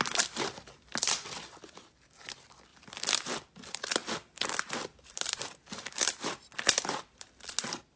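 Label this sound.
slime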